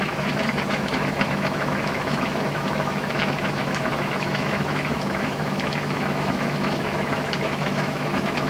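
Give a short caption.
Spicy shrimp broth boiling in a wok. It starts as quieter, scattered bubbling pops.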